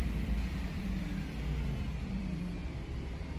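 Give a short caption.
Neoplan K4016td city bus heard from inside the passenger cabin.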